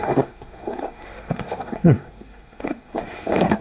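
A blunt knife scraping and sawing at plastic packing tape on a cardboard box, with scattered small scratches and taps and a louder scrape near the end; the blade is failing to cut through the tape.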